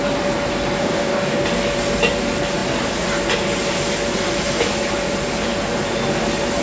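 Noodles being stir-fried in a wok over a gas wok burner: a steady rush of flame and sizzle under a constant hum, with a few light clinks of the metal spatula against the wok.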